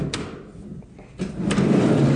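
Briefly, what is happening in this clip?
Plastic sections of a TJ4200 ceiling air inlet being slid together and snapped into place.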